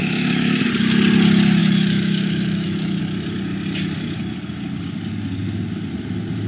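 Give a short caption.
Street traffic.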